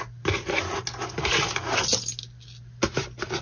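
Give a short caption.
Loose costume jewelry clinking, rattling and scraping as it is dumped out of a cardboard box and spread by hand across a tabletop.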